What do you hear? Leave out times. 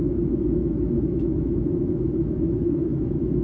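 Steady cabin noise of a Boeing 737-800 in flight, heard from a window seat by the wing. It is an even, low drone of CFM56-7B engines and airflow, with no change in pitch or level.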